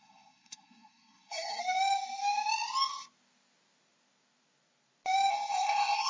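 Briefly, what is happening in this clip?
Gibbon calling.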